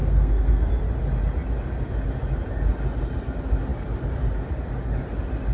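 Double-stack container freight train rolling past, a steady low rumble heard from inside a car.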